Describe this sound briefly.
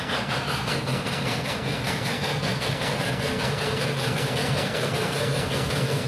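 1923 Alco-built K-28 narrow-gauge steam locomotive working hard up the grade with a rapid, even beat of exhaust chuffs. It grows steadily louder as it draws near.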